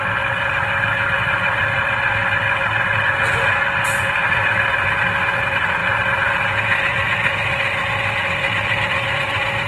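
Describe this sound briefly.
Diesel engine sound of a GE Dash9-44CW from the model locomotive's LokSound 5 DCC sound decoder, playing steadily through its small onboard speaker with the throttle held high.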